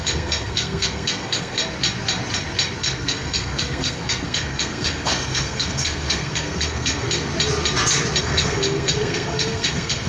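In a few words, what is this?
machine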